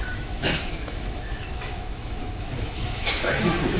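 Steady low rumble of lecture-room background noise during a pause in the talk, with a brief knock about half a second in and faint voice sounds near the end.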